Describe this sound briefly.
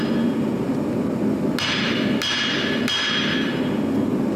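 Hand hammer striking a red-hot steel billet on an anvil.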